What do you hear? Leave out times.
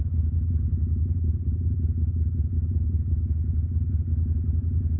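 Harley-Davidson Night Rod Special's liquid-cooled V-twin engine running steadily, heard muffled from inside a pocket.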